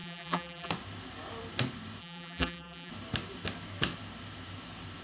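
About eight sharp clicks or taps at irregular intervals, the last about four seconds in being the loudest, over a steady low hum.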